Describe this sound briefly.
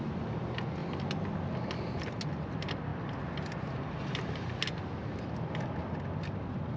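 Car engine idling steadily.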